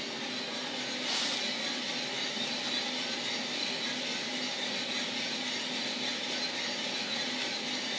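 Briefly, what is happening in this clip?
1 kg Mill City drum coffee roaster running steadily mid-roast, its drum turning a 1 kg batch of beans with a constant fan and motor hum.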